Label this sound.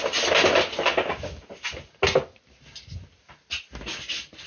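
paintbrush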